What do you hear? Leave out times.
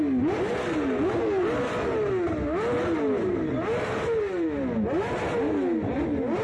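Motorcycle engine revved over and over in quick blips.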